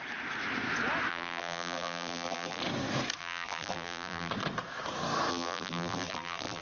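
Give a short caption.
Skateboard wheels rolling on skatepark concrete, broken again and again by the sharp clacks of the board being popped and landing.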